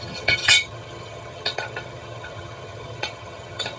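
Engine valve clinking in its guide and against its freshly lapped seat as it is dropped into a Briggs & Stratton 5 hp cylinder block: a few sharp metallic clicks, the loudest just under a second in.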